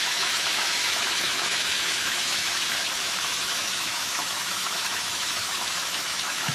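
A whole red snapper frying in a pan of hot oil: a steady sizzle and bubbling hiss, with a soft knock near the end.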